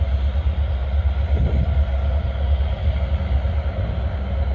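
Diesel train approaching from far down the line: a faint steady drone under a continuous low rumble.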